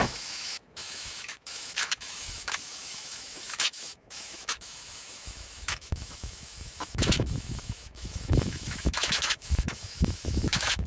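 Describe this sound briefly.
Aerosol can of high-temperature exhaust paint spraying in a steady hiss, broken off by short gaps several times.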